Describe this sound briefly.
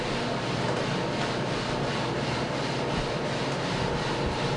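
Drum coffee roaster running, with roasted beans being swept around its cooling tray by the turning stirring arms: a steady rasping, scraping noise over a constant machine hum.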